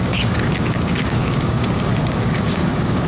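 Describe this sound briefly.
Cats crunching dry kibble: irregular small crisp crunches as they chew, over a steady low background hum.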